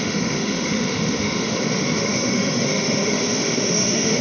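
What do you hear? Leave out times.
Large radio-controlled model helicopter starting up on the ground.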